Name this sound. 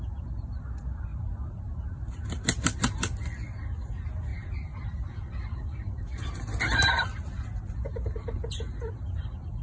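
rooster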